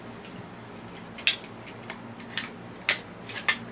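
D-cell batteries being fitted into the plastic battery box of a toy's wired remote control, and the box being handled shut: a handful of short, sharp plastic clicks and knocks at uneven intervals, starting about one and a half seconds in.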